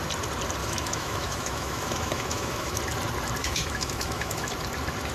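Chicken pieces frying in oily onion masala in an aluminium pressure-cooker pot over a gas flame: a steady sizzling hiss, with a few light clicks about three and a half seconds in.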